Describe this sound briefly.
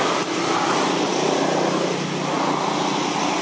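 Road traffic: vehicles passing by, their engine and tyre noise swelling and fading several times.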